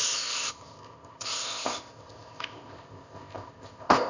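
Aerosol nonstick cooking spray (Pam) hissing onto a waffle iron's plates in two short bursts of about half a second each, greasing it so the cheese waffle won't stick. A sharp knock near the end.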